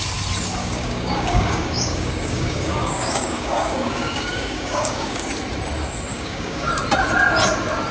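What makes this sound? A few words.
rooster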